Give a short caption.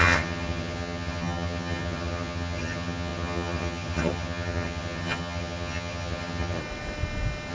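A faint, steady electrical hum with many evenly spaced overtones.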